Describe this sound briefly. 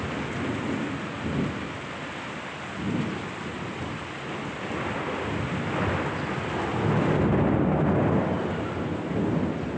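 Steady rain with rolling thunder.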